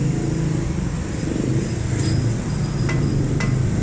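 Front wheel of a jacked-up Nissan rocked up and down by hand, giving a few sharp clicks about half a second apart in the last second: play in a worn, loose ball joint. A steady low hum runs underneath.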